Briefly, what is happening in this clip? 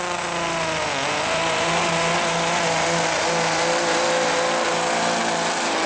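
Cabover semi truck's diesel engine under full load pulling a weight-transfer sled.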